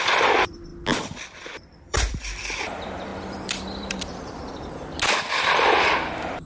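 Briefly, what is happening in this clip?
Revolver shots from a Taurus Tracker firing .38 Special: a run of sharp cracks.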